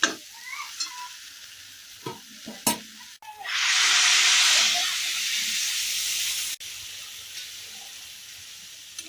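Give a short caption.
Spatula stirring chickpeas in masala gravy in a steel kadai.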